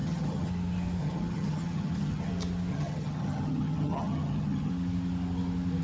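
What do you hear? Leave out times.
A steady, unchanging low mechanical hum.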